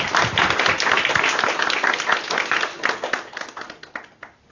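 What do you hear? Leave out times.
A small group clapping in a room.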